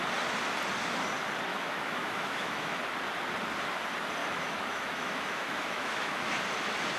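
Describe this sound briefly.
Flood Geyser erupting.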